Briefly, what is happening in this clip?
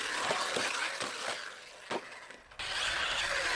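Radio-controlled off-road buggy running on a dirt track: its tyres scrabble over dirt and gravel in swelling runs, broken by repeated sharp knocks from hard landings and crashes.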